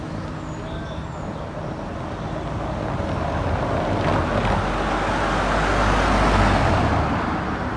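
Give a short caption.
A Mercedes-Benz SUV driving past.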